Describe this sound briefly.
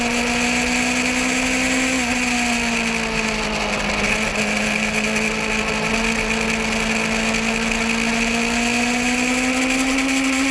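Yamaha R6 motorcycle's inline-four engine running at a fairly steady high rev with gentle rises and falls, over a rushing hiss.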